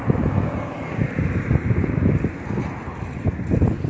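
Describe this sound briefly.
Wind blowing across a handheld phone's microphone: an uneven low rumble that keeps rising and falling.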